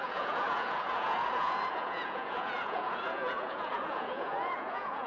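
A studio audience laughing: a long, unbroken laugh from many voices that swells about half a second in and stays loud.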